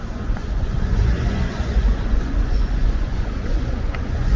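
Street traffic: a car engine running close by over a low rumble, growing a little louder about four seconds in.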